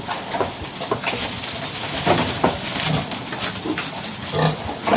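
Pigs in a farrowing pen, sows with piglets, grunting again and again in short low grunts, with a steady high hiss behind them.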